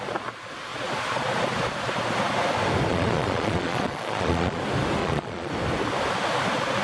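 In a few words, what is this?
hydrofoil ferry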